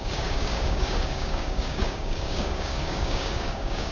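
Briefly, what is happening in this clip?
Wind buffeting the microphone and water rushing past the hull of an aluminium Stabicraft boat running at speed, over the low rumble of its motor.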